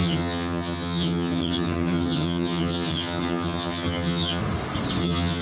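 Chickens in a coop yard: many quick high chirps, each falling in pitch, with a hen's low clucking notes from about one to three seconds in.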